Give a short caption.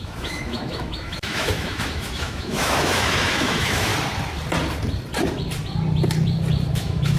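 Shovels working a dry sand-and-cement mix.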